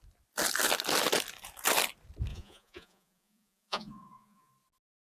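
Clear plastic saree packets crinkling and rustling as they are handled, in several bursts, then a single click about three and a half seconds in.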